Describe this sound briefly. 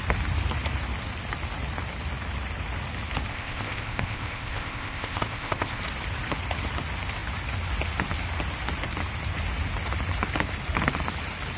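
Rain falling steadily, with many scattered sharp ticks of single drops striking close by.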